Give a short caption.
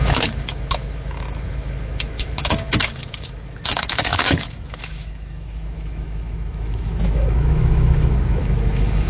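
Car tyre rolling slowly over small objects on asphalt.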